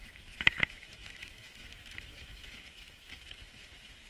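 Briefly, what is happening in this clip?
A dog sled gliding over snow: a faint steady hiss from the runners, with scattered sharp knocks and creaks from the sled.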